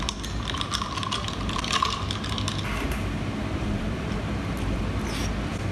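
Sparkling water fizzing in a glass mason jar: a dense, fine crackle of popping bubbles that fades out about two and a half seconds in.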